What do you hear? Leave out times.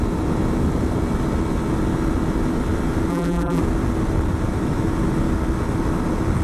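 Yamaha YZF-R3 motorcycle's parallel-twin engine running at a steady cruise, with heavy wind rush over the helmet microphone.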